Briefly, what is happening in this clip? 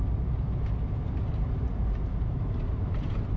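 Semi-truck's diesel engine and tyres droning steadily at highway cruising speed, heard from inside the cab, with a few faint clicks.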